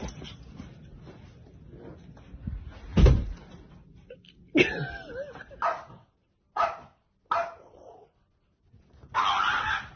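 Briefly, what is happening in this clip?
A small dog barking: a few short barks.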